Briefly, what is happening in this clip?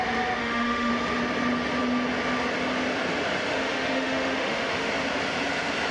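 PKP Intercity electric-hauled passenger train passing close by.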